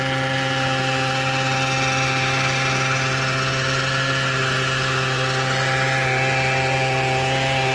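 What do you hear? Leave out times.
Century 800-size gas-powered RC helicopter in flight: the steady drone of its gas engine and rotor, with the tone sweeping slowly up and down as it moves about.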